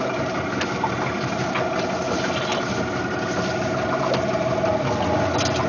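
A glass-bottom boat's engine running steadily at low speed, a constant droning hum, with a few faint clicks and taps from the boat.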